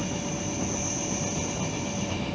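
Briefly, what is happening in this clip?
Running noise of an electric train heard from inside the train, a steady hum with scattered brief knocks from the wheels on the track.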